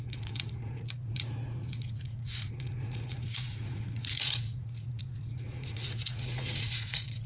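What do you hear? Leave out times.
Soft rustling, crinkling and small clicks as a strand of jewelry is unpacked and handled, in short scattered bursts, over a steady low hum.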